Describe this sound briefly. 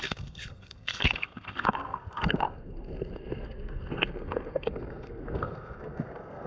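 Muffled water sound picked up by a camera held just under the surface: sloshing and gurgling with a steady low rumble and scattered short clicks and knocks.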